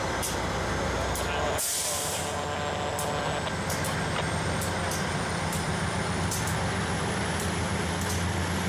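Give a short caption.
Diesel locomotive pushing a passenger train away from the platform, its engine running under power with a steady low drone.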